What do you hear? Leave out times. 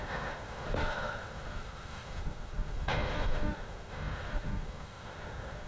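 A man breathing hard and gasping, winded from the exertion of bowing a bow drill to make an ember.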